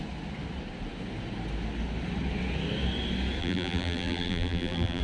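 A motor vehicle passing close by in street traffic: a low rumble builds about one and a half seconds in, joined by a high whine that rises in pitch and then holds steady.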